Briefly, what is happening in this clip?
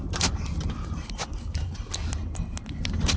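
Vehicle cabin noise while driving over gravel and onto salt crust: a steady low rumble of engine and tyres.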